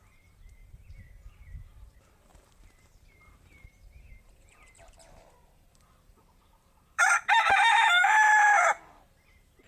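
A rooster crowing once, loud and about two seconds long, near the end; faint bird chirps are heard before it.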